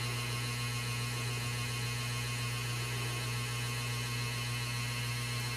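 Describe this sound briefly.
Steady low electrical hum with a faint hiss, unchanging throughout.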